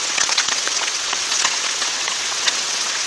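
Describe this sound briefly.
Steady rain falling on flooded woods, with frequent sharp taps of raindrops striking the plastic bag wrapped around the camera.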